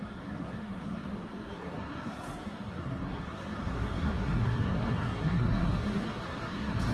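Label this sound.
passenger train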